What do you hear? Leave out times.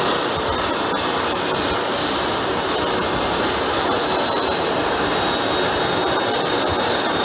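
JetCat P80 SE model jet turbine starting up from a wet start, lighting with a rush of burning kerosene from the tailpipe.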